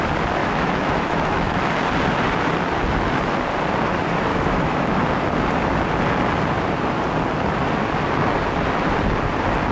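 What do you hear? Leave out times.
Heavy rain falling steadily: a dense, even hiss with a constant low rumble underneath.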